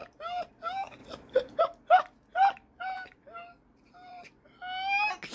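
A person's voice in a rhythmic run of short, high-pitched cries, about three a second, that thins out and trails into a longer drawn-out cry, ending in a loud breathy burst of breath.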